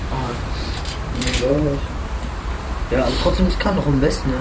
project: social ambiences/ listen to the people - in & outdoor nearfield recordings